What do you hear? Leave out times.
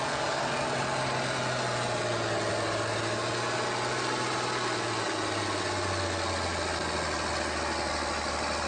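International Harvester farm tractor engine running hard under load as it drags a weight-transfer pulling sled, a loud steady drone.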